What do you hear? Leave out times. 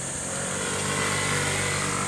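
A motor vehicle passes.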